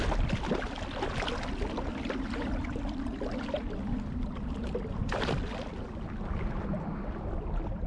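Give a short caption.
River current rushing and lapping, with several short splashes of a hooked striped bass thrashing at the surface as it is brought to hand.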